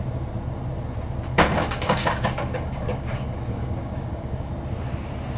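Diesel railcar running, heard at the gangway between two cars: a steady low rumble, with a brief burst of metallic clattering and rattling about one and a half seconds in.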